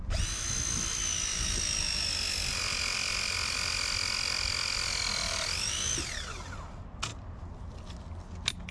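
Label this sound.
press tool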